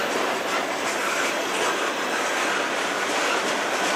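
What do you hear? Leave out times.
Freight train's cars rolling past close by: steel wheels clicking over rail joints in a rhythmic clatter, over a steady rumble and rattle of the autoracks and lumber-loaded flatcars.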